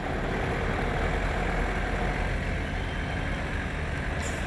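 Steady low rumble of vehicle engines as a motorhome and a lorry move slowly onto a ferry, with a short hiss near the end.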